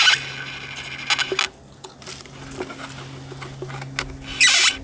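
Plastic water bottle crackling and scraping against a hand-held bottle cutter as the hands work a cut tab free: a short scratchy burst at the start and another near the end, with a few small clicks between.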